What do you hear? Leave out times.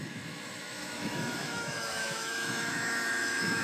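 Thunder Tiger Raptor 90 nitro RC helicopter's engine and rotor running with a steady whine.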